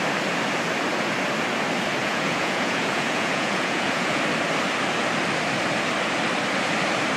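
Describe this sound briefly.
Niagara River whitewater rapids running fast through the narrow gorge, big standing waves breaking: a steady, unbroken rush of white water.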